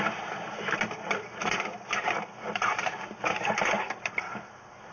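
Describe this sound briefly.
Sewer inspection camera's push cable being pulled back through the drain line onto its reel, with irregular clicks and rattles over a steady low hum.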